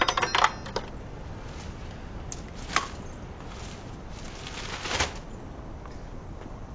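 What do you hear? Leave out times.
Scattered clinks and rattles of small hard objects such as dishes and glassware being picked up and set down, coming in short clusters.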